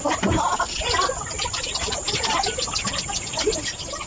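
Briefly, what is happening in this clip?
Scattered short calls of chickens clucking, with small clicks and a steady high hiss.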